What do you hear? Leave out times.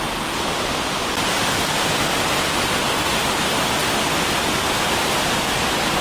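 Water pouring over a dam's spillway.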